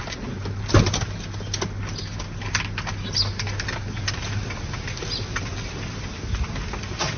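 Fancy pigeons pecking seed from a feeder trough: irregular clicks and taps of beaks on grain and the trough, the loudest about a second in. A low, steady pigeon coo runs under them for the first few seconds.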